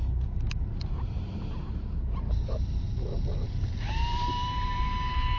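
An electric fishing reel's motor starts up about four seconds in, rising briefly to a steady high-pitched whine. Under it is a steady low rumble, with a couple of faint clicks about a second in.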